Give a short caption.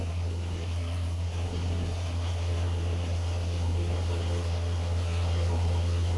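A motorboat's engine running steadily close by, a low drone with wind buffeting the microphone and water washing past the hull.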